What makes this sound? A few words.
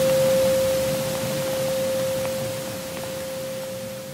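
tone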